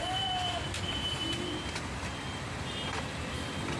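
Street traffic idling at a stop: low, steady engine rumble from motorcycles and other vehicles close by, with a faint high steady beep that comes and goes and two light clicks.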